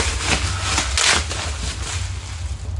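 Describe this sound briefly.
Plastic bubble wrap crinkling and rustling as it is pulled off a rifle barrel by hand.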